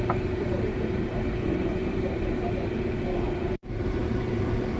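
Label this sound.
spatula stirring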